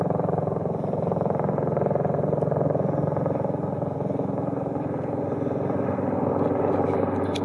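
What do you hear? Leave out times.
Marine One, the presidential helicopter, flying past.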